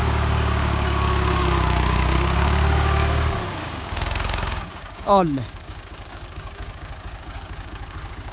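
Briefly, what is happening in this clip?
Ghazi farm tractor's diesel engine working under load as it pulls a cultivator through dry soil, a steady heavy drone.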